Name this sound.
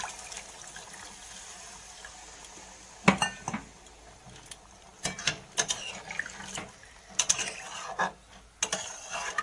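spatula and pan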